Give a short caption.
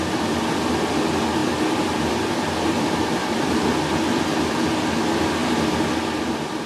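Loud, steady drone of crematory machinery.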